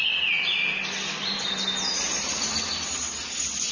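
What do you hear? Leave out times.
Curió (chestnut-bellied seed finch) singing.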